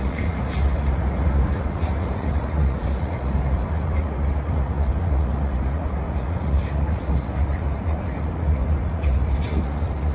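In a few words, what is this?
insect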